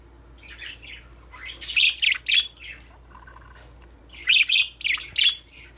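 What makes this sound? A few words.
budgerigar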